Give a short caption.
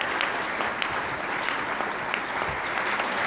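Audience applauding: many hands clapping in an even patter.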